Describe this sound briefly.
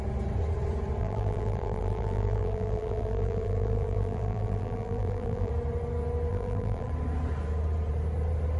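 Scania N94UD bus driveline heard from inside the saloon while driven hard: the engine runs under heavy load with a loud differential whine whose pitch climbs steadily as the bus gathers speed.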